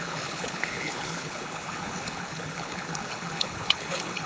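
Steady rush of running stream water, with two short sharp clicks about three and a half seconds in.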